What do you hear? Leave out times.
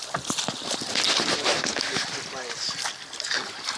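Wooden rowboat under oars: the oars knock in their tholes and splash in the water.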